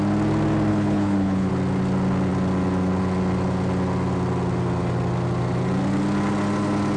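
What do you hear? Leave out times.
RAF 2000 GTX SE gyroplane's engine and propeller running, heard from inside the open cockpit with a rush of air.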